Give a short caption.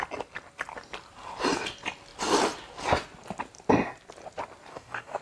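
Close-miked chewing and wet mouth smacks of a person eating noodles topped with crayfish tails, in many short irregular smacks.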